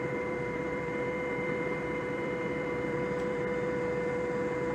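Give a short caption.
Rescue helicopter heard from inside its cabin with the side door open: a steady turbine whine over the rushing noise of rotor and wind.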